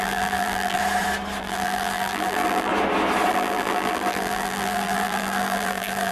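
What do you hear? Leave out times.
Dean Smith & Grace 13-1 lathe running under power, its headstock gearing, feed gearbox and leadscrew turning with a steady mechanical hum and two stretches of louder rattling.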